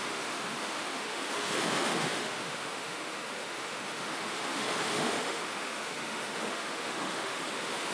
Neringos sav., Lithuania - The Beach at Night
Recordist: Saso Puckovski
Description: On the beach on a calm morning. Waves crashing. Recorded with ZOOM H2N Handy Recorder.
27 July, 03:52